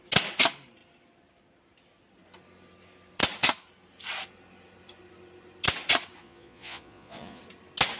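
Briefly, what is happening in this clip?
Pneumatic nail gun driving nails through PU sandwich panels into the wall.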